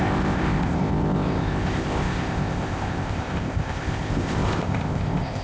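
Steady road noise inside a moving car's cabin: a constant low rumble of tyres on the pavement and the engine running.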